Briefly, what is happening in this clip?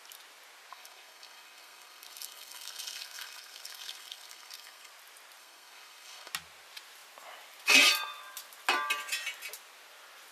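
Intermittent clinks and knocks of metal pots and kitchen utensils being handled.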